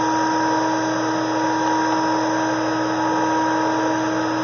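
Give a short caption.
CNC router spindle spinning at about 19,000 RPM, a steady unchanging whine.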